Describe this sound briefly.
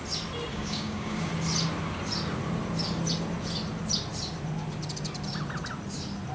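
Domestic turkeys calling.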